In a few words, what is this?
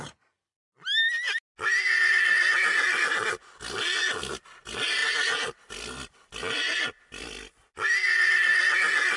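horse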